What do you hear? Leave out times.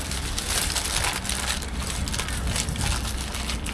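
Aluminium foil burrito wrapper crinkling in short crackles as it is handled and eaten from, over a steady low rumble.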